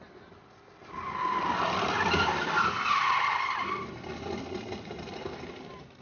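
Ford Ka sliding in a spin, its tyres squealing loudly for about three seconds from nearly one and a half seconds in as the engine revs. The squeal then stops and the engine runs on more quietly.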